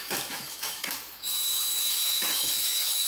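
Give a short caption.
Light, irregular metallic clicks and rattles.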